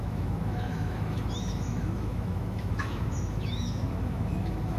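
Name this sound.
bird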